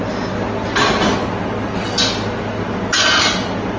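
Three short knocks and clatters of kitchen containers and utensils being handled and set down, about a second apart, the last one the loudest.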